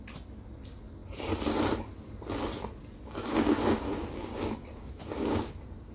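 A person slurping thin wheat noodles from a bowl of soup: four noisy slurps, the longest and loudest in the middle.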